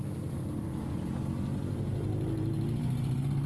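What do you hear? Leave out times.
A procession of touring motorcycles riding past one after another, their engines rising in pitch as bikes accelerate away in turn.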